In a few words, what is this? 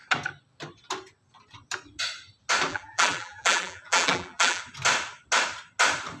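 PC case handling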